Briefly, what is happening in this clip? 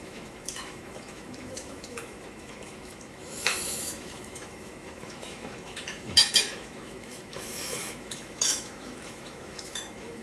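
Forks and spoons clinking and scraping against ceramic plates as several people eat noodles: irregular sharp clinks, with now and then a longer slurp of noodles.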